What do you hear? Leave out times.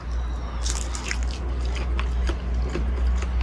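Close-up chewing of a bite of fried egg.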